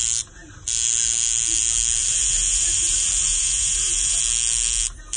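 A small handheld electric motor tool buzzing steadily. It cuts out about half a second in for half a second, then runs on and stops briefly again near the end.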